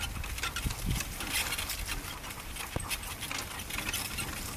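Sacco dog cart rolling over a grassy track behind two trotting draught dogs: dense, irregular pattering and rattling, with one sharp knock about three seconds in.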